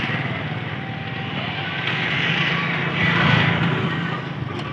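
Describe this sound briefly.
Bedford truck engine idling steadily.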